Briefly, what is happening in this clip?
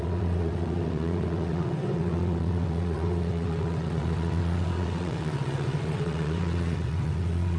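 JR West 87 series Twilight Express Mizukaze's diesel generator engines idling as the train stands at the platform: a loud, steady low hum with a few higher tones over it.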